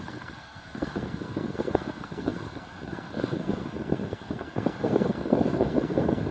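Fendt 927 Vario tractor running in the distance as it pulls a slurry tanker away across a field, under wind buffeting the microphone. The gusts grow louder about five seconds in.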